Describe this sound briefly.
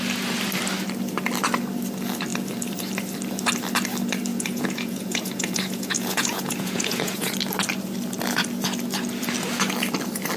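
A long-haired cat eating cat food fast from a plate: quick, frequent smacking and chewing clicks over a steady low hum.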